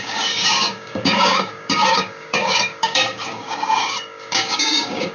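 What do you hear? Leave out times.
A spoon scraping and knocking against a metal cooking pot as thick chicken gravy is spread over a layer of rice, with several sharp knocks among irregular scraping and squelching strokes.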